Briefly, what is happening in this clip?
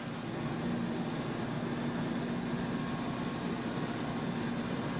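Engine of a Somero S-840 laser screed running steadily as the machine screeds wet concrete, a constant mechanical hum.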